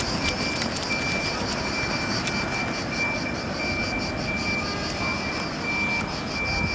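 Outdoor background noise: a steady hiss with a high, rapidly pulsing buzz over it and a faint high tone repeating about twice a second.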